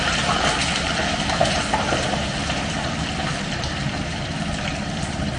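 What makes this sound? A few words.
frying oil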